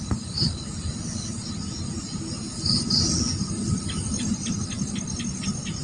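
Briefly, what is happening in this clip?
Crickets and other night insects trilling steadily at a low level.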